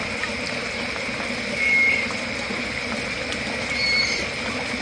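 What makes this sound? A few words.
animal call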